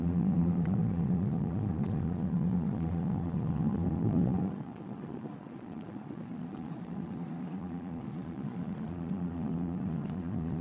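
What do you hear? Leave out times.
Motorboat engine running under way with a steady drone.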